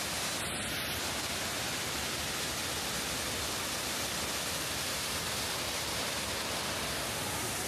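Steady, even rushing of the Wachirathan waterfall, a drop of about 80 metres.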